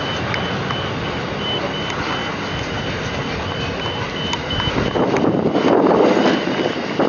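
Level crossing warning bell beeping at a steady high pitch about twice a second over the rumble of grain hopper wagons rolling away. About two-thirds of the way through the beeping stops and louder, uneven rushing and clattering of hopper wagons passing close by takes over.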